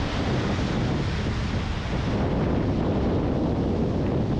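Surf breaking and washing over black volcanic rocks in a steady rush, with wind blowing on the microphone.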